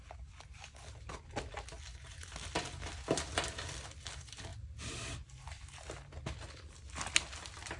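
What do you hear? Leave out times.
Hands crushing and crumbling a reformed gym chalk block. Dry chalk crunches and crackles steadily into powder, with a few sharper cracks as chunks snap.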